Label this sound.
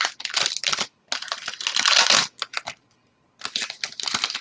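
plastic wrapper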